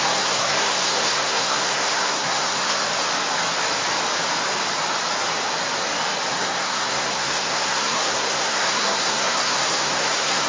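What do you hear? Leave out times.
Steady outdoor background hiss, even and unbroken, with a faint steady high whine running through it.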